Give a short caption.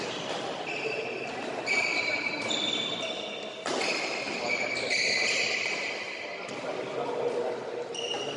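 Badminton doubles rally on an indoor court: sport shoes squeaking on the court floor again and again.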